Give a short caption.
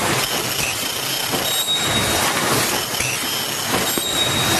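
Fully automatic KN95 mask-making machine running.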